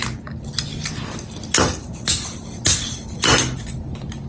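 Claw hammer striking the broken plastic housing of a VEX IQ Smart Motor on a concrete floor, knocking at it to free the motor inside. About six sharp knocks at uneven intervals, three of them much louder than the rest.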